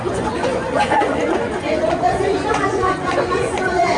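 Indistinct chatter of many people talking at once, no single voice standing out.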